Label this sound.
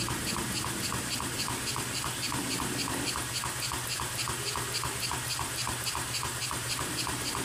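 steam engine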